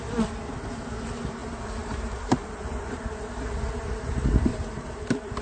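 Honeybee colony humming steadily from an open hive, with three sharp clicks of a metal hive tool against the wooden frames as they are pried and shifted.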